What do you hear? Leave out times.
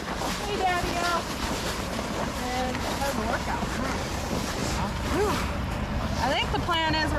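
Indistinct voices talking over a steady low rumble of wind on the microphone.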